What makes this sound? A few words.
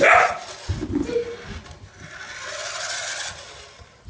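dog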